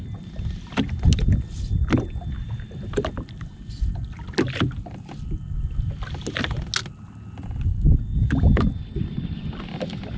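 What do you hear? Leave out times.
Small waves slapping and knocking against the hull of a drifting jet ski, with irregular sharp clicks and knocks from fishing gear being handled.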